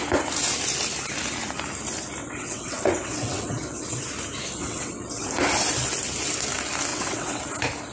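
A spoon stirring cooked jollof rice in a metal pot: a soft, steady scraping and rustling of the rice, with several sharp knocks of the spoon against the pot. The sound stops suddenly near the end.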